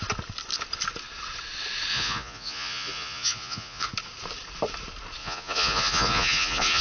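Footsteps crunching on pebbles and gravel, with scattered sharp clicks and knocks. The crunching gets louder about five and a half seconds in.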